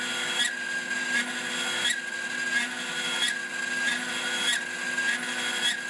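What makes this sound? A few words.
CNC router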